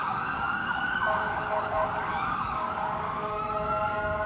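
Emergency vehicle siren wailing, its pitch rising and falling over and over, with steady held tones joining about a second in.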